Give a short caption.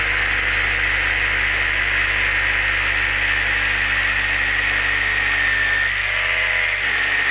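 Hilti TE 4-A18 cordless rotary hammer drilling into a concrete block column. It runs steadily.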